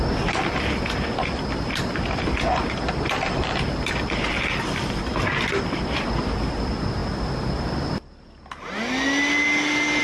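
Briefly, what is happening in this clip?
Clicks and knocks of hard plastic parts as a narrow nozzle is fitted onto a Boman cordless handheld vacuum.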